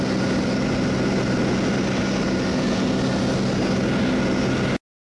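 Steady drone of an aircraft's engine heard from on board, with a constant hum of several tones over rushing noise, cutting off suddenly about five seconds in.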